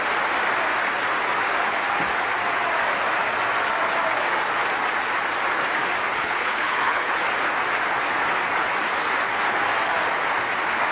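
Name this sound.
applause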